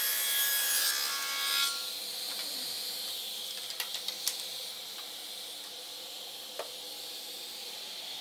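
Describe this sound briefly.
Table saw starting and running steadily.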